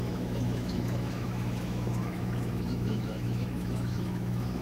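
Steady electrical hum of an aquarium's running equipment, with water trickling and dripping through the sump filtration.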